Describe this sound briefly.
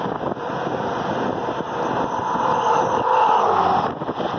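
Wind buffeting the microphone over a Farmall diesel tractor running on the road.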